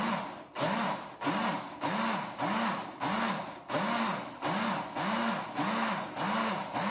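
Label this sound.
blender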